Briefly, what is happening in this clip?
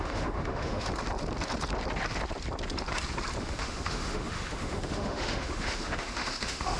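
Wind rushing loudly over the microphone of a mountain bike rider's action camera during a fast descent of a dirt trail, mixed with tyre noise on dirt and frequent rattling clicks from the bike.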